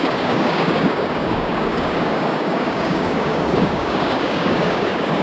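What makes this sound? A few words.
river rapids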